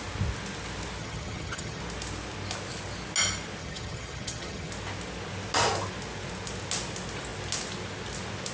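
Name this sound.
spoon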